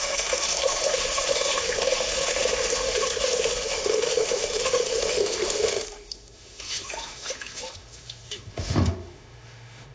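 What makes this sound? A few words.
tap water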